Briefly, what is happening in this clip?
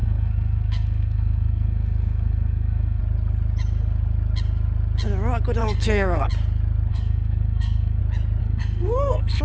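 Coots squabbling on the water, giving three short bursts of honking calls spread through, over a steady low rumble.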